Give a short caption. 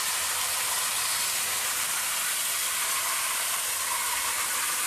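009 narrow-gauge model train running round the layout, hauled by a model of the locomotive Mountaineer: a steady, high rattling whirr of the small motor and wheels on the track.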